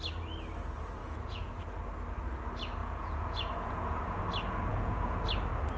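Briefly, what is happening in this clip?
House sparrows chirping.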